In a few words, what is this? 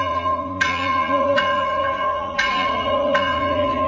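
church bell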